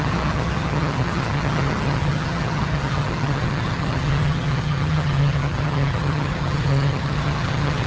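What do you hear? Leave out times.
Steady city street traffic: cars and trucks running and passing along the road, with a low engine hum throughout.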